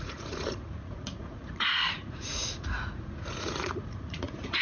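Close-up eating sounds: chewing, broken by a few short noisy bursts, the loudest about two seconds in and again near the end.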